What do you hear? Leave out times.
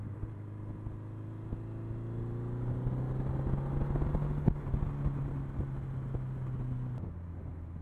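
1982 Suzuki GS air-cooled inline-four motorcycle engine under way, heard from the rider's seat.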